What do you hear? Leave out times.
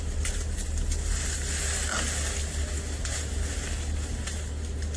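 Intermittent rustling of lychee tree leaves and branches as fruit is picked by hand, over a steady low rumble.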